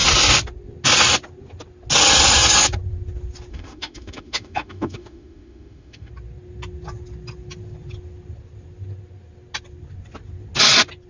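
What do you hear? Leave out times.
Electric arc welding on a thick steel beam.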